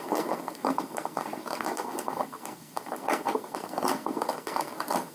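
Gift-set packaging crinkling and scraping under the hands, with many irregular clicks, as someone struggles to get an item out of it.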